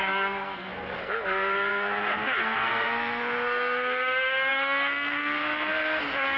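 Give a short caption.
A motor vehicle's engine pulls under load.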